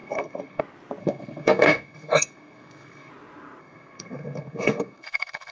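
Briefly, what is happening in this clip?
Flat steel bars handled against an aluminium belt-grinder tool arm: light metal clinks and taps.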